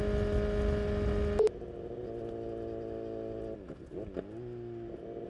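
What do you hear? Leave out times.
BMW S1000R's inline-four engine through an Akrapovic full exhaust, running steadily while riding.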